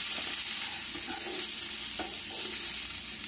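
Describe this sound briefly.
Diced green beans frying in oil in a nonstick pan and being stirred with a spatula.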